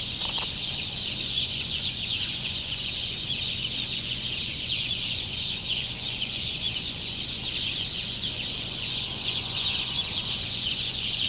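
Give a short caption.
A steady, dense chorus of many small birds chirping at a high pitch, without a break.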